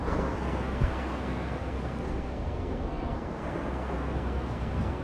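Steady rush of wind and sea on open water, with wind buffeting the microphone in a low rumble. A single small knock about a second in.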